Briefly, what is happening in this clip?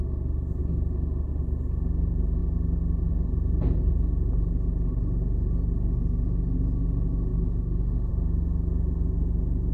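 Steady low rumble of an idling vehicle engine.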